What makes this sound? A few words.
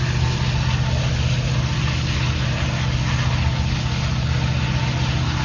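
diesel locomotive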